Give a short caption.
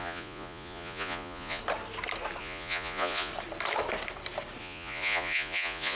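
Irregular metal clicks and clinks as hands work a bolt-on fuel-injector puller and its clips on the engine's valve cover.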